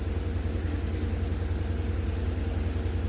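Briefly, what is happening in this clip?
Steady low hum with a faint even background noise, unchanging and without distinct events.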